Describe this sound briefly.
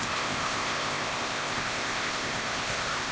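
Steady rain falling on garden trees and leaves: an even, unbroken hiss.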